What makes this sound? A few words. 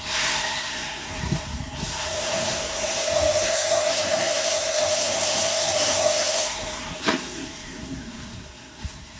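balloon pump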